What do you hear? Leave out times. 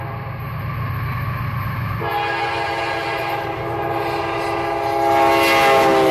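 Approaching CSX freight locomotive's multi-note air horn blowing several long blasts, growing louder as the train nears. The last blast drops in pitch as the locomotive passes close by. Under it runs the low rumble of the diesel engines.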